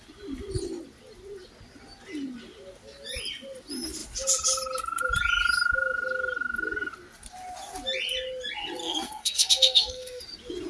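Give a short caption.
Domestic fancy pigeons cooing over and over in short, low, soft calls, mixed with higher chirps.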